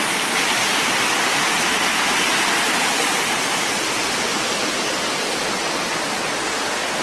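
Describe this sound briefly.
Steady rushing of creek water tumbling over rocks and small cascades.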